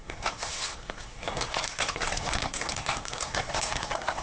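Paper coffee bag crinkling and rustling in the hands, a run of quick crackles, as it is tipped to pour ground coffee and then folded shut.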